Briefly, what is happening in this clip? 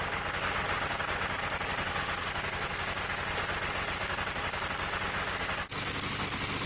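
Yard-Man walk-behind lawn mower's small single-cylinder engine running smoky on octane booster as fuel, with octane booster in its oil.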